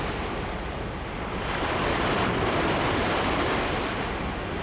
Tamsui District, New Taipei City, Taiwan - Sound of the waves
On the beach, Sound of the waves
Zoom H2n MS+XY
5 January, 16:06